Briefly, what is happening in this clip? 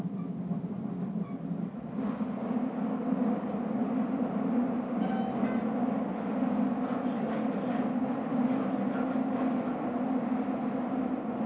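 Steady running noise of an FGC 112-series electric train heard from inside the carriage: an even rumble of wheels and motors with a faint hum.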